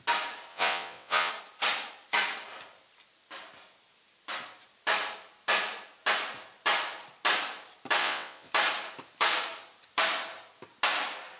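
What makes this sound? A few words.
hammer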